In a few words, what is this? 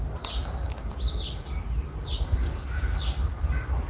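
bird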